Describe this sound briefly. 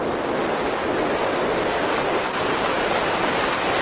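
Sea-Doo RXP personal watercraft with a Stage I tune running at full speed: a steady engine and jet-pump noise mixed with heavy wind buffeting the microphone and water spray.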